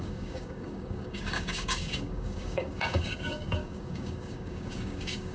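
Frying pan tipped over a plastic cutting board as a rolled egg omelette slides off it: a few light knocks and scrapes of the pan, the sharpest about three seconds in.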